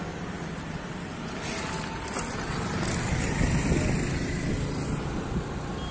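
Road traffic: motor scooters and motorcycles passing close by on a rough road, engines running over the general hum of other vehicles, louder for a while about three to four seconds in.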